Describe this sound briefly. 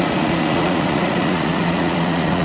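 JCB backhoe loader's diesel engine running at a steady speed while it works.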